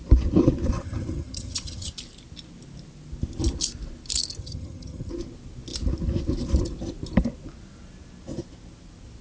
Sound effects > Other
Drop handcuffs in a carpet and manipulation with variations. Comica VM30 microphone and Zoom H6 Essential recorder.